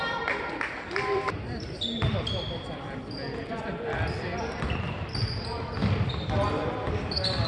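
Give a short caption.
Indoor basketball game: a basketball bouncing on a hardwood court and sneakers squeaking in short high chirps, with players and spectators calling out, all echoing in a large gym.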